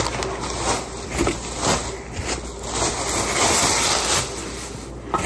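Thin plastic bag and plastic wrapping crinkling and rustling as they are handled, in uneven crackles with no steady rhythm.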